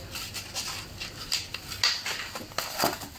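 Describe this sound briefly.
Packaging being handled and pulled off a new mountain bike: plastic and bubble wrap crinkling and rustling.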